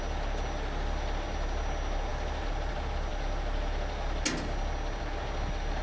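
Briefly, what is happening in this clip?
Heavy rotator tow truck's diesel engine running steadily at a constant speed, a deep even rumble.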